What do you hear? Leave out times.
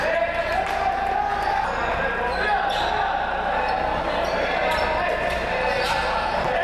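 Basketball game in a large gym: the ball bouncing on the wooden floor amid players' voices calling out, echoing in the hall.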